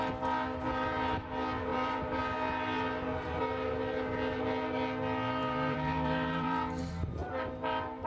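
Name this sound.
train horn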